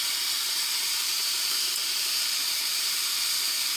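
Steam hissing steadily out of a steam radiator's open air-vent tapping while the boiler is under pressure; the supply valve is not yet turned fully shut. A short click about two seconds in.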